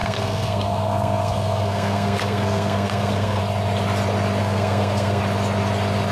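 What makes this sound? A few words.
hum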